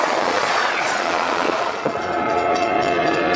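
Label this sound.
train horn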